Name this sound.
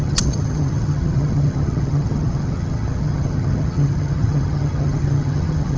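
traffic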